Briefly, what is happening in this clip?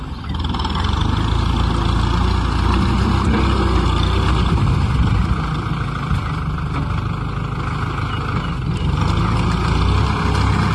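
Tractor diesel engine running under load while working a muddy field.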